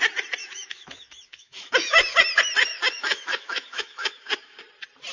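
High-pitched laughing in a quick run of short 'ha-ha' pulses, about five a second, breaking off briefly about a second in and then going on.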